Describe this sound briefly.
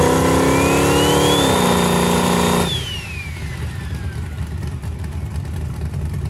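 Turbocharged 364 cubic inch small-block Chevrolet engine with a GTR 102 turbo being brought up to spool: the engine note rises and the turbo whistle climbs and holds.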